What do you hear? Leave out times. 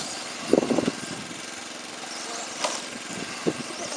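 Radio-controlled short course trucks racing on a dirt and grass track.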